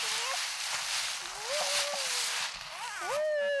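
Dry fallen leaves crunching and rustling underfoot, with a child's high voice over it; the crunching stops about three seconds in.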